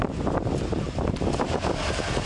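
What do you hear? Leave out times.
Two Porsche twin-turbo V8s, a Cayenne Turbo and a Panamera Turbo, launching off the line under launch control and accelerating hard, pitch rising through several gear changes.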